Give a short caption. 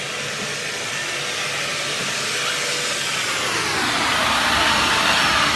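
Commercial floor scrubber machine running with a steady whirring hum.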